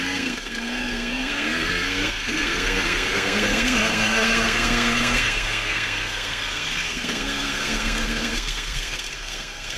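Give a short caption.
Engine of a KTM 125 two-stroke enduro motorcycle, heard from the rider's helmet, accelerating along a rough track. Its pitch climbs repeatedly and drops back with each shift or roll-off, with stretches of steadier running in between.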